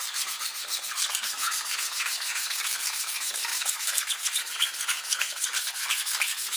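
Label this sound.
sanding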